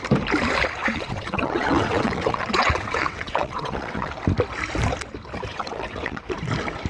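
A kayak being paddled across calm water: irregular paddle splashes and water washing along the hull.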